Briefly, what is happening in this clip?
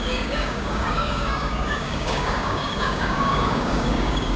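Slow tunnel-of-love ride boats moving along their channel: a steady low rumble with short, thin high squeals now and then.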